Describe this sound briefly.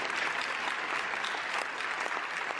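A large audience applauding, many hands clapping together at a steady level.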